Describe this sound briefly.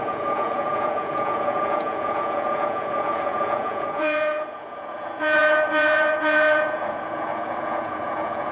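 HO scale model diesel locomotive's sound decoder playing a steady diesel engine drone as the train moves.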